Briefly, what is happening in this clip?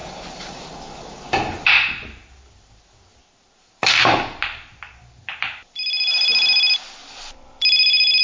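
Pool balls clacking: cue strikes and balls knocking together and against the cushions.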